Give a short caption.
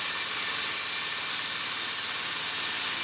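Single-cylinder horizontal diesel engine running steadily, belt-driving a paving-block press, in a loud continuous mechanical din.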